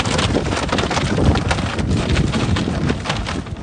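Brown paper grocery bag rustling and crinkling as it is handled, dense and crackly, over wind buffeting the microphone.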